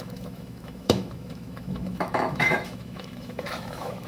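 Wooden spoon stirring corn and milk in an aluminium pressure-cooker pot, scraping and knocking against the metal, with one sharp clink about half a second in.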